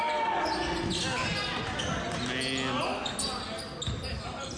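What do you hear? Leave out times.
Basketball game sounds in a gymnasium: the ball dribbled on the hardwood court in repeated knocks, under a steady mix of players' and spectators' voices echoing in the hall.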